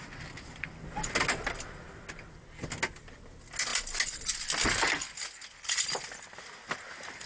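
Car engine running at idle, heard from inside the cabin, with clicks and a jangle of keys around three and a half to four and a half seconds in; the engine hum stops about four and a half seconds in, as the engine is switched off and the driver's door is opened.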